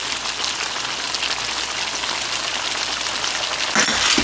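Pork and vegetable stir fry in teriyaki sauce sizzling steadily in a cast iron wok, a fine, even crackle. Near the end, a few loud sharp clatters.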